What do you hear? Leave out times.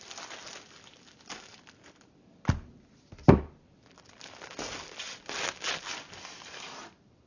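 Kitchen tap running into a stainless steel sink in three long spells while a bunch of enoki mushrooms is rinsed under it, with wet handling sounds between.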